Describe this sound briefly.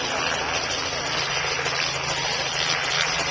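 Small helicopter hovering low, its engine and rotor making a steady drone.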